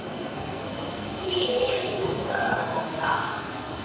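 Indistinct chatter of ferry passengers over the steady rumble of the ferry's engines.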